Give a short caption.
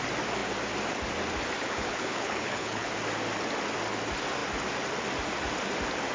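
Fast-flowing river rushing over rocks and riffles: a steady, loud, even wash of water.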